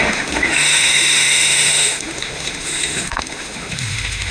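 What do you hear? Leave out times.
Scuba diver breathing through a regulator underwater: bubbling exhalations alternate with the hiss of inhalations, about four breaths in all.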